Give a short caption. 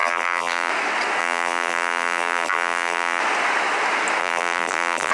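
Steady rush of hurricane wind and rain.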